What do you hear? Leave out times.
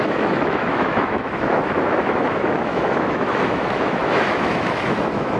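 Steady rush of wind over the microphone of a camera on a downhill skier in motion, mixed with the hiss of skis running on groomed snow, with a few sharp clicks along the way.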